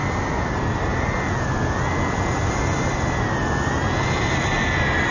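DYS Elf brushless tiny whoop quadcopter in flight, its motors and propellers giving a high whine that wavers gently up and down in pitch over a steady hiss.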